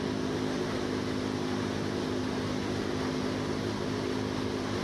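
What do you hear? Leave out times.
The four Wright R-1820 Cyclone nine-cylinder radial engines and propellers of a B-17G bomber running steadily in flight, heard from inside the plexiglass nose compartment: a steady drone of deep engine tones over a rushing hiss of airflow.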